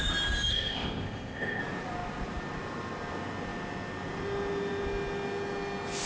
Soundscapes > Urban
CDMX metro
a metro tren arrives and leave in Mexico city station
field-recording, metro, mexico